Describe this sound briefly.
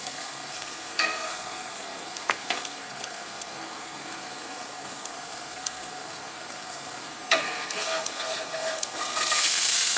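Bacon bits sizzling gently in a hot cast-iron skillet, with a few knocks of a wooden spatula against the pan.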